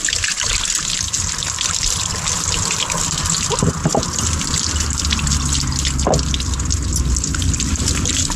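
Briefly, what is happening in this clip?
Water from a hose trickling and splashing into a leather skin bag, with many small drips and gurgles.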